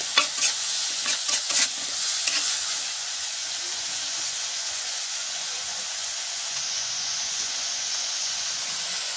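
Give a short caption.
Grasshoppers frying in a wok, sizzling steadily, while a metal spatula scrapes and clicks against the wok as they are stirred. The stirring comes in spurts.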